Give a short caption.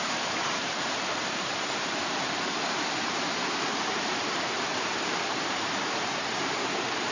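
Fast mountain stream rushing over rocks and boulders, a loud, steady wash of water.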